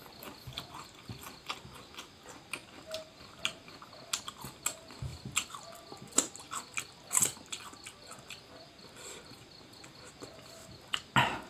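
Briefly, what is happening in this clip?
Close-up eating sounds of a rice meal eaten by hand: chewing, with many short, irregular wet clicks and smacks.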